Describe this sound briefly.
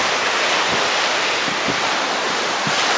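Steady wash of small waves on the shore mixed with wind on the microphone.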